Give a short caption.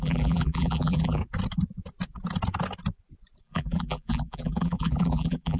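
Typing on a computer keyboard: quick runs of keystrokes with a few short pauses between them.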